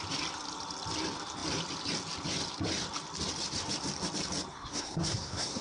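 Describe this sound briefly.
Wet fabric vacuum-cleaner dust bag being scrubbed with a dish brush and rubbed by hand in a stainless steel sink, in runs of quick strokes with short pauses.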